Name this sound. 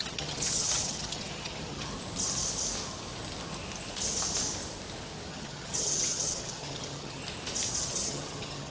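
animal call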